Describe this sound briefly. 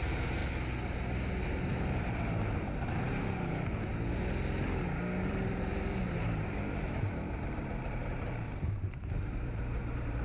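Snowmobile engine running and moving off at low speed, its pitch rising and falling with the throttle.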